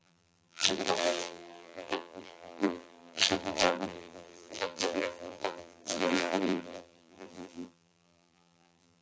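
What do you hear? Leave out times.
Beyblade spinning tops, an L-Drago Destructor against a Pegasus/Dragoon combo, clattering and knocking against each other and the sides of a glazed bowl in rapid runs of clicks.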